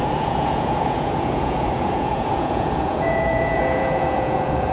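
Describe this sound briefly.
Inside the cabin of a C651 metro train: a steady running rumble.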